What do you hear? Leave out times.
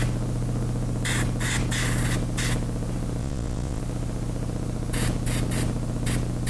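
Airbrush spraying paint onto a toucan bill in short puffs of hiss, in three runs of four to six quick bursts.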